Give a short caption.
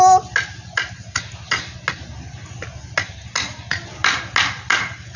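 Kitchen knife blade knocking against a hard ketapang (Indian almond) shell on a wooden board, trying to crack it open.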